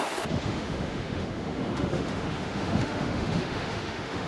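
Steady wind buffeting the microphone over the wash of surf against the jetty rocks, with a single sharp click at the very start.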